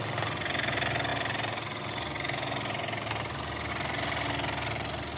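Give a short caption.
Electric power tool motor running steadily while working wood, a low hum under a noisy, uneven cutting sound that swells and fades.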